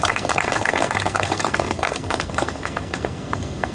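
Applause from a small group of people, thinning out and dying away near the end.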